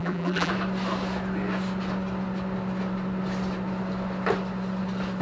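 A few short knocks and clatters of gear being handled in a workshop, the loudest about four and a half seconds in, over a steady low hum.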